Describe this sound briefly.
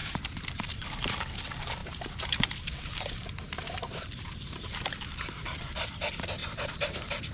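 Puppies close to the microphone panting and licking, with many quick wet clicks.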